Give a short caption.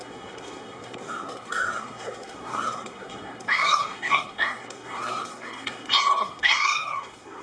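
Young puppies whining and yelping in a run of short, high calls that each rise and fall in pitch.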